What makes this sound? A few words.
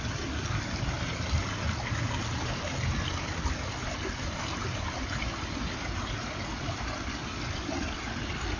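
water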